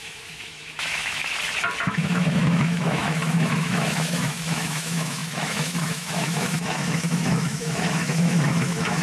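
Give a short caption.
A ladle stirring green chilies and sliced onions through hot, bubbling liquid in a large cooking pot, sloshing and sizzling with many small scraping strokes.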